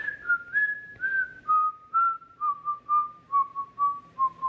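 A woman whistling a tune through pursed lips: a run of short, clear notes that steps gradually down in pitch.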